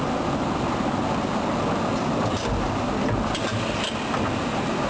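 Perfume filling and crimping machinery running: a steady mechanical noise with a low rumble and scattered sharp clicks from about halfway through. The sound cuts in abruptly just after the start.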